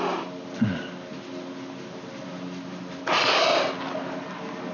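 A blue-tongue skink gives one short, sharp hiss about two and a half seconds in, a defensive exhale at being handled. Before it comes a brief low thump about half a second in.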